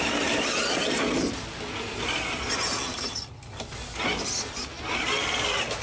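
RC rock crawler (Axial SCX10 III Base Camp) climbing over rocks. Its brushless motor and geared drivetrain whine in bursts as it is driven, loudest about a second in, with shorter bursts near the end.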